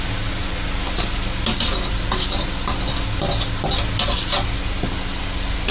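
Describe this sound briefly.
Boiled macaroni tipped from a steel strainer into a hot pan of fried chicken and vegetables.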